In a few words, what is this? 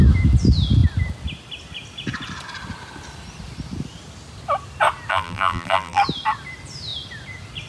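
turkey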